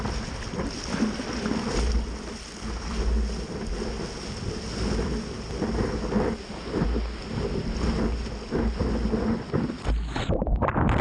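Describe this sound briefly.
Wind buffeting the microphone of a camera mounted on a stand-up paddleboard, with choppy waves splashing around the board.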